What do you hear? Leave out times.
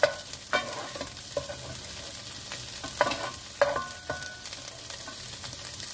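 Diced onions sizzling in hot oil in a nonstick pan, stirred with a wooden spatula that knocks and scrapes against the pan now and then.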